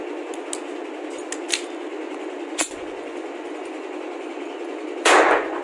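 A .30 bore pistol firing a single film blank cartridge: one loud, sharp shot with a short ringing tail about five seconds in. Before it come three light clicks from the pistol being handled.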